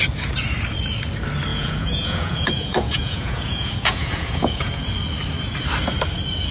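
Insects trill steadily, high-pitched, in the background. Over them come a handful of sharp clicks from a hand scraper knocking against the boat's hull and transducer as it is worked into the 5200 sealant, the loudest about two and a half seconds in.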